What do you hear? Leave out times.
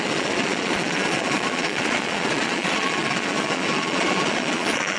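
MV-22 Osprey tiltrotor's turboshaft engines running on the ground.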